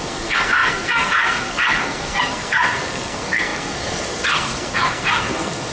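Cairn terrier puppies yapping in play: about ten short, high yaps in quick succession, thinning out after about three seconds.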